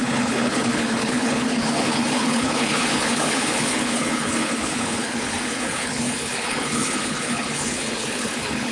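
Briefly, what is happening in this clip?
CLAAS Jaguar 960 self-propelled forage harvester running under load while chopping grass, a loud steady machine hum over the rush of the chopped crop being blown out of the spout.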